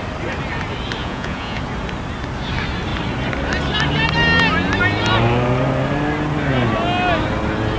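A motor vehicle's engine goes by, its pitch rising slowly for about three seconds from midway, then dropping away. Distant voices and chatter sound throughout.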